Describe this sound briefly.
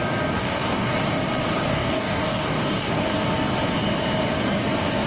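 Kibble dog-food production line running: a loud, steady machinery din from the extruder, dryer and conveyor, with faint steady hums.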